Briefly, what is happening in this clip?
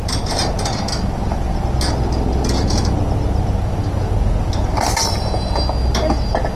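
Sword blades clashing at a distance: a scatter of light clinks through the exchange.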